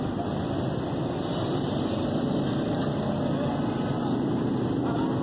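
Steady, even background noise with no distinct events.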